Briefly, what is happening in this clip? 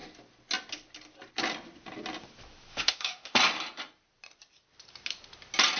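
Loose cheap plastic parts of a smashed Soundesign turntable, its platter and cracked dust cover, being set back onto the unit: a string of sharp plastic clacks and clattering knocks with short pauses between them.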